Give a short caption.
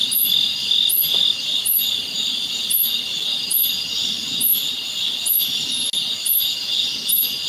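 Night chorus of crickets and other insects.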